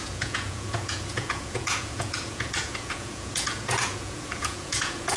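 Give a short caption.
Keys of a plastic desktop calculator pressed one after another with a fingertip: a run of faint, irregular clicks as a column of figures is added up.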